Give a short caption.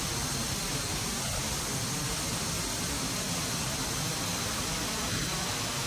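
Loud, steady rush of air and jet engine noise inside a Boeing C-17 Globemaster III's cargo hold with the side paratroop door open.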